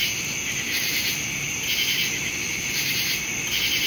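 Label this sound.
insects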